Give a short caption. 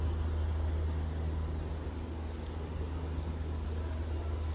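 Steady low rumble of outdoor city ambience, heaviest in the bass.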